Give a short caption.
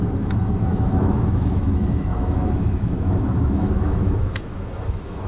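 Wind buffeting the camera microphone as a steady low rumble.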